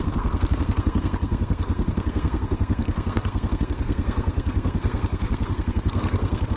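Single-cylinder motorcycle engine idling steadily, with an even beat of about ten pulses a second.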